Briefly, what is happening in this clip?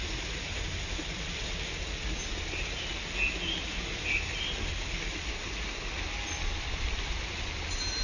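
Songbirds chirping and singing over a steady outdoor hiss.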